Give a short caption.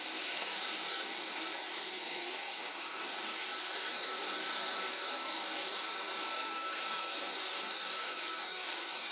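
iRobot Roomba 581 robot vacuum running: its vacuum motor and brushes make a steady whir with a high whine.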